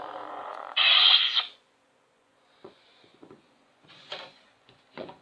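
Lightsaber replica's Plector Crystal Shard 2 sound board playing the blade's steady hum through the hilt speaker, then a loud power-down (retraction) sound a little over half a second in, after which the hum is gone. A few faint clicks and knocks of handling follow.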